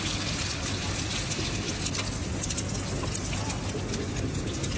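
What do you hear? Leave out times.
Eggs frying in hot oil in a large wok, with sharp crackles and spits over a steady low rumble.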